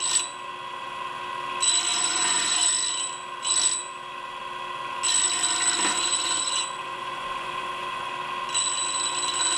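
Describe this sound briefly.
Shop-built tool-and-cutter grinder spindle running with a steady high whine.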